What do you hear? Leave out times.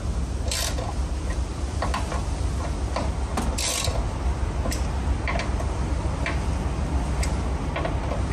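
Socket ratchet clicking in short irregular runs, with a couple of brief rasps, as the front brake caliper mounting bolts are tightened by hand, over a low steady background rumble.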